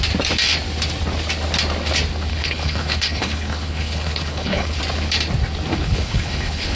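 Irregular small metallic clicks and taps as an L-shaped hex key is turned in a screw on a chainsaw's housing, over a steady low rumble.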